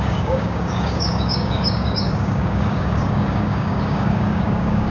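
Outdoor ambience: a steady low hum with a bird giving a quick run of about five short, high chirps about a second in.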